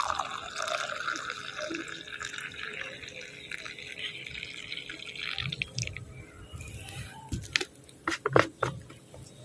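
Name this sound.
liquid pouring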